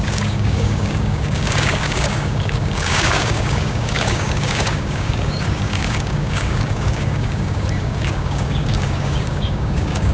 wugu, New Taipei City - The sound of the waves